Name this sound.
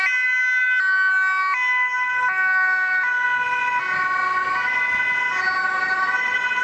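siren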